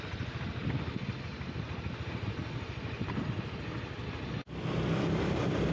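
Motorcycle engine running while riding, with wind rushing over the microphone. The sound breaks off for an instant about two-thirds of the way through, and the engine comes back louder.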